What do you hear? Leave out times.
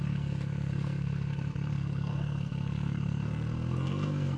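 Can-Am Maverick X3's turbocharged three-cylinder engine pulling the side-by-side slowly over tree roots.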